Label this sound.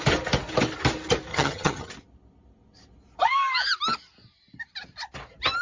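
saucepan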